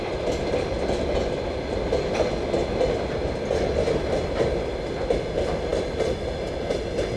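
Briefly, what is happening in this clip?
A 2M62U two-section diesel locomotive passing.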